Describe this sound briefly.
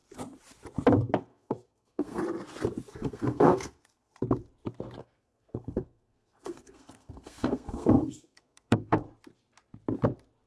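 Cardboard boxes being handled, heard as scraping and rubbing with soft thunks in irregular bursts, as the sealed boxes are taken out of a shipping case and set down in a row.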